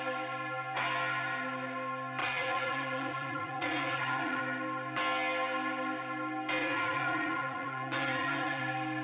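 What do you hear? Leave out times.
Taylor-cast church bells swung full circle in their frame, sounding loud and close.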